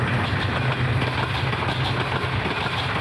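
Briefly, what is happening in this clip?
Passenger express train passing close by.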